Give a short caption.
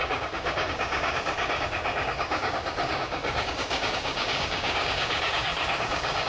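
Passenger carriages rolling past close by, wheels clicking over the rail joints, the sound fading away as the train recedes.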